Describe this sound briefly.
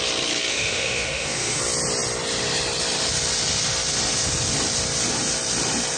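Pressure washer running steadily, its jet of water hissing against a boat hull over the machine's constant drone.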